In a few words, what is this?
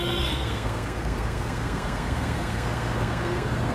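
ambulance siren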